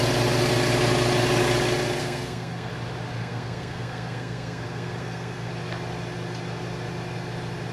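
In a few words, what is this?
neon transformer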